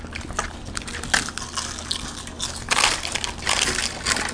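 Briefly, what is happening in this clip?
Several people biting into and chewing crisp, stuffed fuchka (panipuri) shells at close range.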